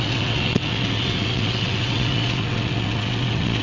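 Engine-driven Miller welding generator running with a steady drone, under the crackle of a stick-welding arc. A single sharp click a little under a second in.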